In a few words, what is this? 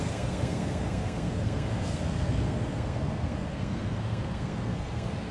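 road traffic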